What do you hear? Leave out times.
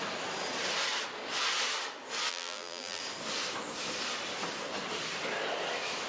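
Freight train wagons passing close by: steel wheels rolling and clattering over the rails in a steady loud rumble, with brief high-pitched wheel squeals now and then.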